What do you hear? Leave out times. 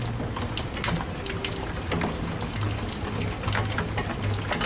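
Steady rain, its many separate drops heard as frequent irregular ticks over a constant hiss.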